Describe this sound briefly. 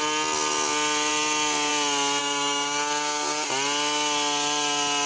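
Stihl MS 381 two-stroke chainsaw bucking a kapok log. It runs at a steady high pitch in the cut.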